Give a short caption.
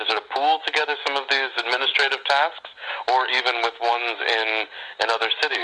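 A man talking over a telephone line in a thin, narrow-band voice, with a few short pauses.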